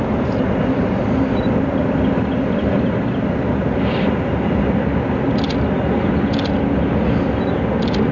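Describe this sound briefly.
Diesel locomotives of a Norfolk Southern freight train running across a steel truss railroad bridge.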